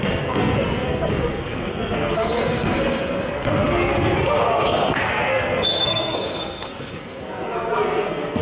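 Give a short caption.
Indistinct voices talking in a large, echoing room, with frequent knocks and clatter scattered throughout.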